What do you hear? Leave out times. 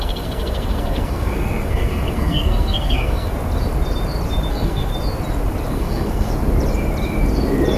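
Outdoor park ambience.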